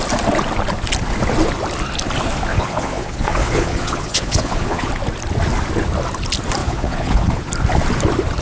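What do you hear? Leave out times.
Kayak paddle dipping and splashing in calm lake water, with small drips and ticks of water, over light wind on the microphone.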